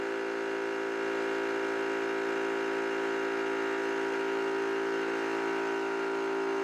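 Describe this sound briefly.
Yong Heng portable high-pressure air compressor running loud and steady, filling an empty PCP air rifle from zero pressure.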